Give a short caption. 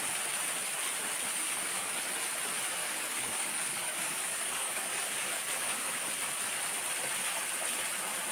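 Steady rushing of a mountain waterfall, even and unbroken, with a thin steady high whine above it.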